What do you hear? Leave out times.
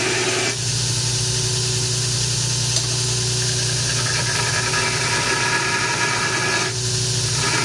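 Grizzly 2x72 belt grinder running steadily while an AEB-L stainless steel knife blank is pressed against the moving belt for profiling.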